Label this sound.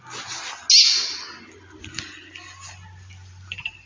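bird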